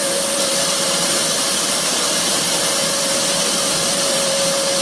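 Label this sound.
vacuum cleaner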